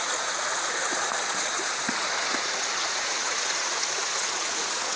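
Small runoff creek trickling over stones: a steady, even rushing hiss, with a couple of faint ticks.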